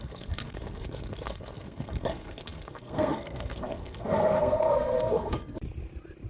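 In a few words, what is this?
liquid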